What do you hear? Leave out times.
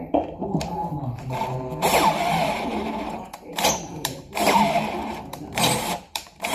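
Brushed Makita BHP453 18 V combi drill on slow speed driving an M12 spiral-flute machine tap into 12 mm steel plate. It starts quieter.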